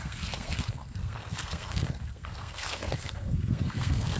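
Feet wading through knee-deep flood water, sloshing and splashing with each step about every half second, over wind rumbling on the microphone.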